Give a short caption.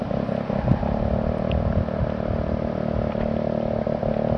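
Paramotor engine and propeller running close by.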